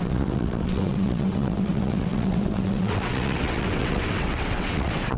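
Motorboat running at speed: a steady low engine hum under loud wind noise on the microphone. About two and a half seconds in, the hissing rush of water along the hull grows louder, and near the end wind gusts buffet the microphone.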